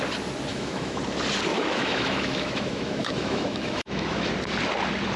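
Outdoor seaside noise of wind on the microphone and waves washing on a rocky shore, with one sharp click about three seconds in. The sound cuts out abruptly for an instant about a second later.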